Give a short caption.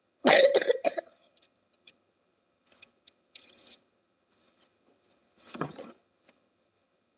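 A person coughing.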